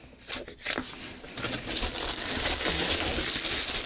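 Clear plastic wrapping crinkling and rustling as a wrapped bundle is gripped and pulled out of a cardboard box. Two short sharp rustles come about half a second and a second in, then the crinkling grows louder and runs on steadily.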